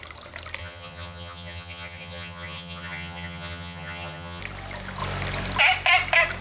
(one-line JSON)
{"title": "Green House Hostel, Puli Township - Frogs chirping", "date": "2015-04-28 22:17:00", "description": "Frogs chirping\nZoom H2n MS+XY", "latitude": "23.94", "longitude": "120.92", "altitude": "495", "timezone": "Asia/Taipei"}